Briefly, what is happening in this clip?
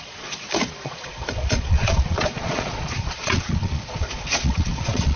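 Plastic wrapping film and cardboard being pulled and cut off a bamboo furniture frame: rustling and crinkling with many scattered sharp crackles.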